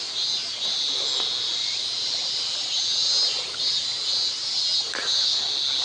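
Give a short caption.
Higurashi (evening cicadas) singing in a steady, high-pitched chorus that pulses slightly.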